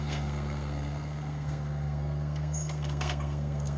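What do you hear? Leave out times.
Kubota mini excavator's diesel engine running steadily under hydraulic load, with scattered sharp clacks and snaps as its steel rake attachment drags and piles brush and branches.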